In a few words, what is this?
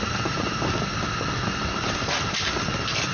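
background noise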